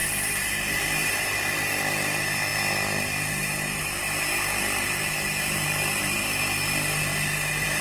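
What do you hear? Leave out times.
Cessna Caravan's single Pratt & Whitney PT6A turboprop running steadily at low power on the ground, propeller turning, with a steady high turbine whine over the deeper propeller hum.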